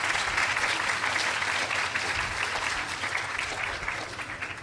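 Audience applauding: many hands clapping together in steady applause that dies away near the end.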